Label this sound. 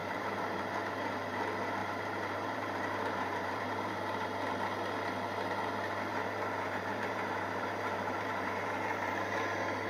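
milling machine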